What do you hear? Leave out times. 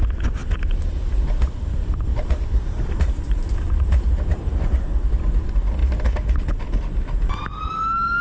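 Wind buffeting the microphone and a low rumble while riding an electric kick scooter.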